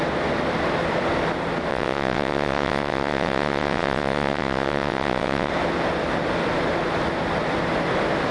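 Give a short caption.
Open weight-shift microlight trike in level flight: its engine drones steadily under a constant rush of air over the strut-mounted microphone, with no change in pitch or level.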